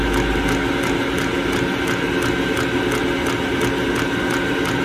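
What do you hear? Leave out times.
Small Wolf & Jahn bench lathe running steadily in its fastest speed step, at about 1200 rpm: the electric motor, belt drive and spindle give a steady hum with a fast, even ticking over it.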